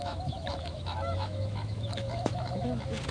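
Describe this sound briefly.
A flock of waterbirds calling: a continuous chorus of overlapping goose-like honks and chatter, with a low rumble underneath.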